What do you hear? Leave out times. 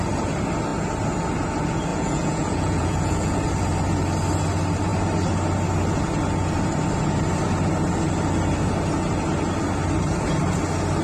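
Heavy mining diesel engines of a Komatsu PC1800 hydraulic excavator and a Caterpillar 777D haul truck running. They make a steady low drone that swells and eases as the excavator works, with a thin steady whine above it.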